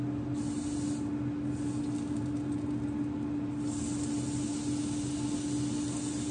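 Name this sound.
range hood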